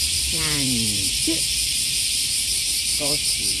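Steady chorus of insects, a high-pitched pulsing hiss, with a few short sounds from a person's voice, one drawn out and falling in pitch about half a second in.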